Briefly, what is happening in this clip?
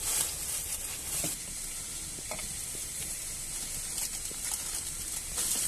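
Small wood fire crackling.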